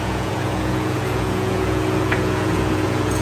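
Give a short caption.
Steady hum and hiss of a running electric desk fan.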